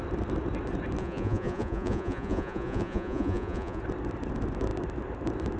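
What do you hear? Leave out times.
Steady car cabin noise from tyres and engine on an open road, a dense rushing sound with a rapid crackle of small clicks over it.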